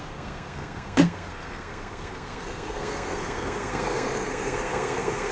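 Hand torch on a green propane cylinder lighting with one sharp pop about half a second in, then a steady flame hiss that sets in and grows louder from about two and a half seconds in.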